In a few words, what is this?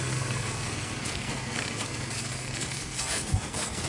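vehicle engine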